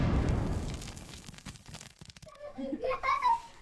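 A large confetti-filled balloon bursts at the very start, followed by a rustling hiss of confetti showering down that fades over about a second and a half. Children's excited voices start up near the end.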